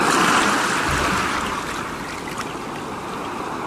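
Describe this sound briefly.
Ocean waves washing ashore.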